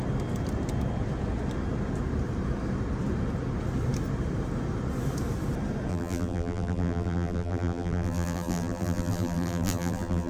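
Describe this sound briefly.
Steady rushing cabin noise of an Airbus A380 in cruise, heard inside the upper-deck economy cabin.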